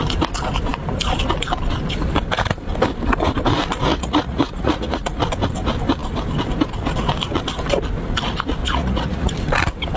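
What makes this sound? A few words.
chewing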